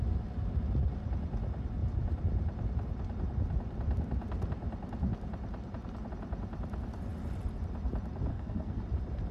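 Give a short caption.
Wind rumbling and buffeting on the microphone outdoors, a low, uneven gusting noise.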